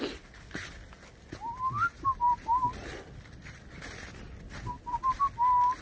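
A person whistling two short tune-like phrases: the first opens with an upward slide and warbles, the second ends on a held note. Faint footsteps in dry leaf litter lie underneath.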